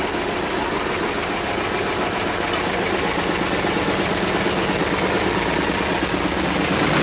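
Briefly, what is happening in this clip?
IMT 549 DeLuxe tractor's diesel engine running as the tractor is driven and shifted through its gears, the engine note dropping and rising again at each shift.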